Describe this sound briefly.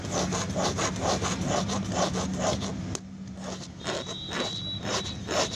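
Flat metal file rasped rapidly back and forth over the rubber of a burst inner tube, roughening the area around the tear to prepare it for patching. The strokes keep up with only brief pauses.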